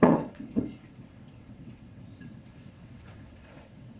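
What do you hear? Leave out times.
Ceramic bowls handled on a wooden table: a few separate clinks and knocks.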